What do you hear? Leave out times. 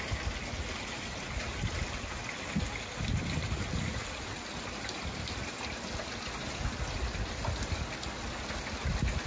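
Steady rain falling, an even hiss with scattered drop ticks, broken by irregular low thuds.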